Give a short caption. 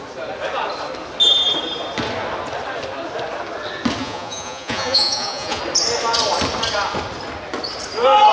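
Basketball game sounds in a large sports hall: the ball bouncing on the court, sneakers squeaking and players calling out, all echoing around the hall.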